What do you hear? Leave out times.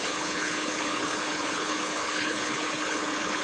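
Hand-held hair dryer blowing on damp hair during a round-brush blow-dry: a steady rush of air over a low, even motor hum.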